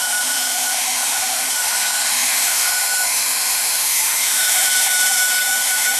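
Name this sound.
hair dryer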